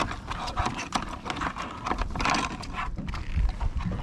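Scattered clicks and knocks of metal pliers and handling on a plastic bait board as a hook is worked free, over a low steady rumble.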